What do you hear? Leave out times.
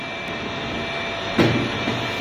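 Steady din of packaging machinery running, a mechanical hum with a few held tones.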